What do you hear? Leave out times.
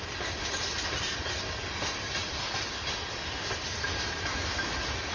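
Covered hopper cars of a freight train rolling steadily past, a loud continuous rumble of steel wheels on rail with a rapid run of clacks as the wheels cross rail joints.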